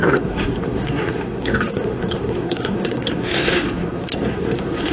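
A person quietly chewing a mouthful of carne asada burrito, with small wet mouth clicks. There is a brief rustle about three and a half seconds in and a sharp tick just after.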